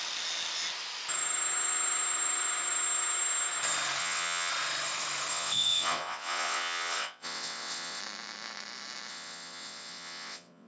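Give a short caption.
Angle grinders cutting and grinding steel, a steady high whine over harsh grinding noise.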